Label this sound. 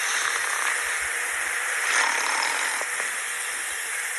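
snoring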